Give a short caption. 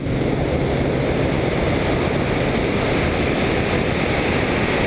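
Helicopter in flight: steady engine and rotor noise under heavy wind rush across the microphone.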